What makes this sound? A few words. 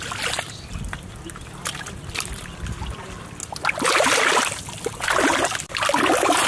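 mud sloshing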